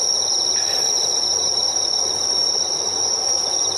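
Night insects, crickets among them, singing steadily: a continuous high trill with a fainter pulsing one just below it.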